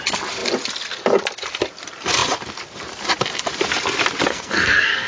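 Camping gear being handled and packed by hand: an irregular string of clicks, knocks and rustling.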